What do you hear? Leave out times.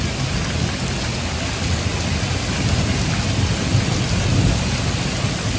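Heavy rain falling steadily on pavement.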